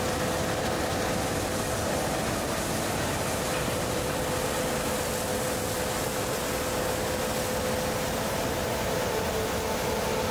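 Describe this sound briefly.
Combine harvester and tractor-drawn chaser bin at work harvesting wheat.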